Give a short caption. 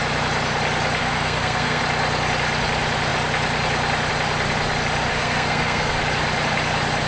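Engine of a Kubota-based tractor running steadily.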